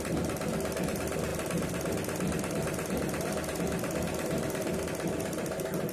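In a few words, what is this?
sewing machine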